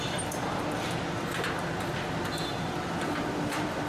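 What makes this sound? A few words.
cleco fasteners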